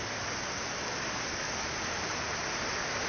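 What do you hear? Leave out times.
Heavy hurricane rain and floodwater rushing through a flooded street.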